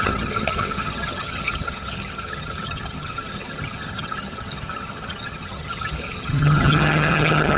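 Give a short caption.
Scuba diver breathing through an open-circuit regulator underwater: three bubbling exhalations.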